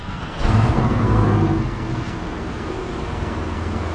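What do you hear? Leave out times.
City street traffic: vehicles driving past.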